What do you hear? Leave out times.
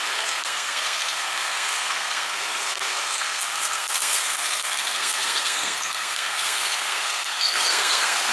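Outdoor ambient noise: a steady hiss with a few faint high chirps and small clicks.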